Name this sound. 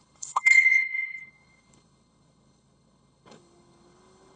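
sunroof blind motor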